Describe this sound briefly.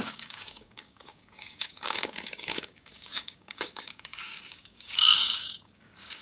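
Small plastic zip-lock bag crinkling and rustling as it is handled and opened.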